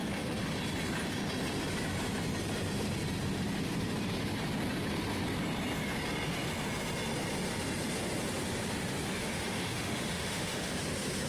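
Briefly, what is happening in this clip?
Freight cars of a passing mixed freight train rolling by: a steady noise of steel wheels running on the rails.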